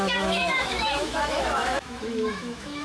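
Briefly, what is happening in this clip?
People's voices talking, with no other clear sound.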